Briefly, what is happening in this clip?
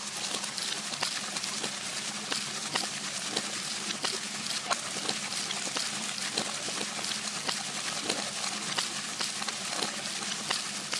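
Homemade water-wheel generator built from bicycle parts, running in a stream. Water rushes and splashes over the wheel's paddles.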